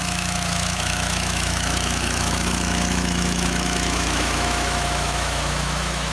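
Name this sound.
mini loader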